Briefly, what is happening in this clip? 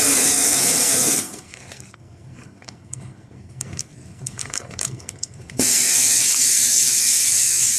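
Plastic-film packaging bags crinkling and rustling as they are handled and pressed, broken by four loud bursts of hissing air.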